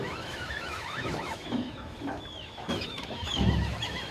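Seabirds calling over open water: many short, high, chirping calls that repeat and overlap. A brief low rumble comes near the end.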